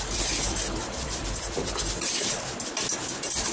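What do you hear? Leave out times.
A wooden spatula stirs and scrapes grated raw mango and sugar around a stainless steel pan, with scattered light knocks against the pan's side, while the sugar slowly melts into the mango.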